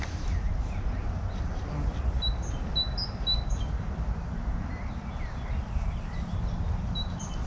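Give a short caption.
Small birds chirping.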